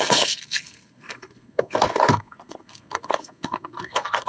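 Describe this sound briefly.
Foil trading-card pack wrapper crinkling and tearing in the hands in short, irregular bursts.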